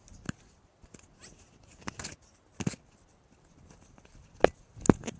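Footsteps and hands scrambling through dry brush and leaf litter on a steep slope: irregular crunches, snaps of twigs and scrapes, with two sharper cracks near the end.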